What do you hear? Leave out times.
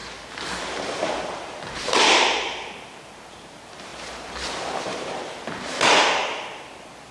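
A karate gi swishing through the Heian Yondan kata.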